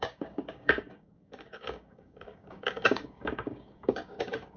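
Hard plastic parts of an antenna range-extender kit being handled on a drone remote controller: an irregular string of clicks, taps and rubs as the panel antenna and bracket are fitted and adjusted.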